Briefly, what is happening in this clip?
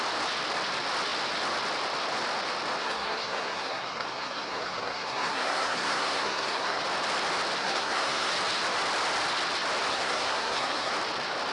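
Loud wind roar on a helmet-mounted camera as a Kawasaki ZX-6R sport bike rides at speed, its inline-four engine faintly under the rush.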